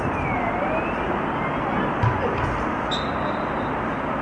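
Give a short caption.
Open-air football pitch ambience: a steady background hiss with faint, distant shouts from players and three dull thumps of the ball being kicked.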